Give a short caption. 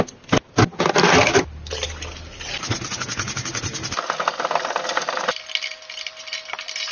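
A quick series of short, abruptly cut mechanical sounds: small metal parts clicking, ticking and rattling, with stretches of steady hiss between them.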